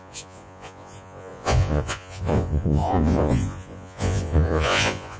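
Trainers striking and scuffing on brick and paving as a person jumps and lands, a run of irregular sharp knocks from about one and a half seconds in, with a short vocal sound mixed in.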